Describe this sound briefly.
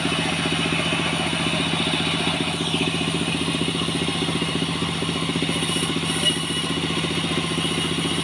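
Engine-driven portable sawmill running steadily as a dried salam log is fed through it and ripped lengthwise.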